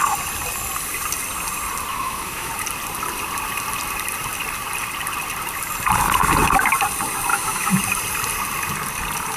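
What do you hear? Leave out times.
Underwater sound of a scuba dive.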